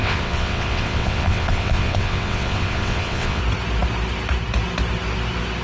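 Handling noise: a few light taps and clicks in two small clusters, four about one and a half seconds in and three about four and a half seconds in, over a steady low hum.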